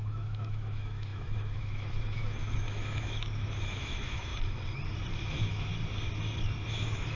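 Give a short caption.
Snowmobile engine and track running steadily while the machine is ridden down a steep snow slope.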